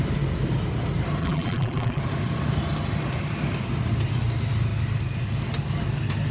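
A vehicle's engine running with a steady low drone, heard from inside the passenger cabin, with a few scattered light clicks and rattles.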